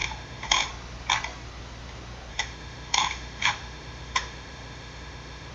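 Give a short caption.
Sharp clicks at a computer's mouse and keyboard, irregular and sparse, coming singly or in small clusters with short pauses between.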